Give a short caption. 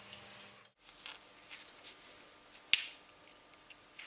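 Two strokes of a hand file on a steel plate.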